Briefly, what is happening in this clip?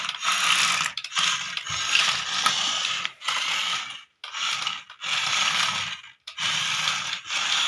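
Small electric motor and plastic gears of a battery-powered toy vehicle whirring and grinding, in many short stop-start bursts.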